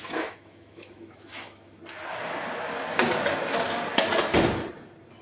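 A baking tray of meringues put into a preheated oven: a steady rush of noise while the oven door is open, a couple of clicks as the tray slides in, and the oven door shut with a loud thump near the end.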